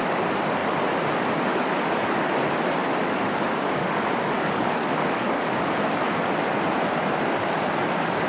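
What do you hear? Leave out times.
River water rushing steadily, an even, unbroken hiss of flowing water.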